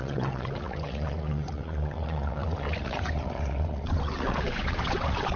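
Paddle strokes dipping and splashing in calm water as a stand-up paddleboard glides along, with water washing along the board's sides. A steady low rumble runs underneath, and the splashes grow stronger from about two and a half seconds in.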